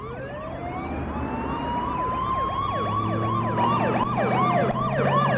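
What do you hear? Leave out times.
Police car sirens sounding together.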